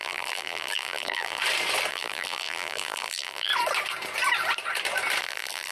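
Cardboard toy-kit boxes and plastic packaging handled and torn open by hand: irregular crinkling, rustling and scraping of card and plastic bags.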